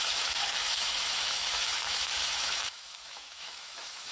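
Onions and tomato sizzling in hot oil in a stainless steel kadai, at the tomato-sautéing stage of an egg curry base. The sizzle is a steady hiss that drops suddenly to a much quieter level about three seconds in. After the drop, a spatula stirs the pan with a few light scrapes.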